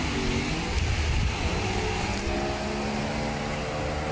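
Outboard motor of an RNLI D-class inflatable lifeboat speeding up as the boat pulls away. Its pitch rises over the first couple of seconds and then holds steady, over a low rumbling noise.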